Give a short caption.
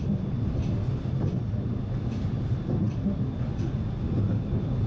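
Interior sound of a 521 series electric multiple-unit train running along the line: a steady low rumble of wheels on rail, with occasional short clicks and a faint high whine.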